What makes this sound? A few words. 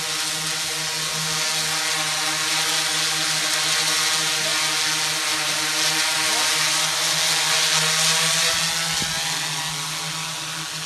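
drone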